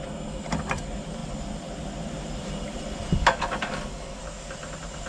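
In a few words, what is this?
gas stove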